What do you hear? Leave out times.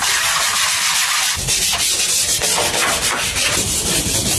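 Scrubbing and wiping on bathroom fixtures and surfaces: a long run of rhythmic rubbing strokes.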